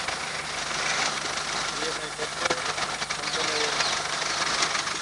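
Steady hiss with a low, even hum underneath, and faint distant voices now and then.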